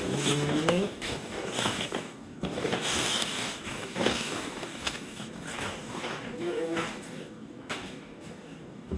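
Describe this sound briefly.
Bubble wrap and kraft paper rustling and crinkling as a packed box is unwrapped by hand, with a few brief voice sounds now and then.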